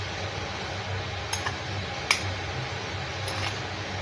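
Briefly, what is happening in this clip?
A steel spoon clinks lightly against ceramic bowls a few times as powdered sugar is scooped and added, over a steady low hum.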